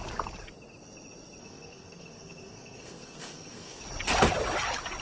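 Night rainforest insects: a steady high-pitched buzz and a fast pulsing trill. A sudden loud noise comes a little over four seconds in and lasts under a second.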